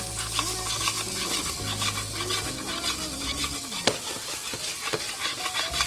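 Diced potatoes and carrots sizzling in oil in a frying pan while the pan is shaken and tossed, with many small clicks and a sharp knock about four seconds in.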